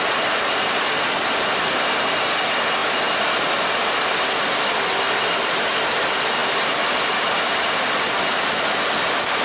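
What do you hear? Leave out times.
Kubota DR575 five-row combine harvester running under load while cutting and threshing rice: a loud, steady mechanical din of engine, header and threshing drum, close by as the machine passes.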